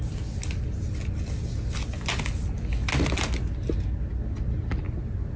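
Handling noise: a few short rustles and clicks, the clearest about two seconds and three seconds in, over a low steady hum.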